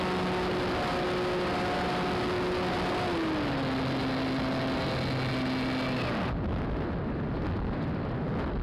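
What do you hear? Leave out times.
Loud steady rushing noise from airflow on the onboard microphone of a model plane in flight.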